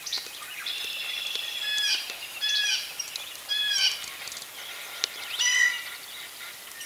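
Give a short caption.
Songbirds singing in a dawn chorus: many short, high chirps and whistled phrases, one after another, some from more than one bird.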